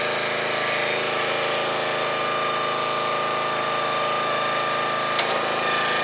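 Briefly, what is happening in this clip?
Small engine of a log splitter running steadily at constant speed, its pitch dipping briefly a few times.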